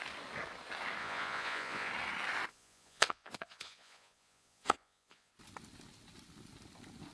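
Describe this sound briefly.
A string of separate sounds.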